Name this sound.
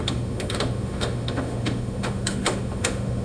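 wrench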